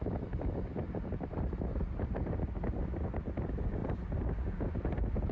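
Wind buffeting the microphone with rumbling road noise from a moving car, a steady low rush broken by constant crackles.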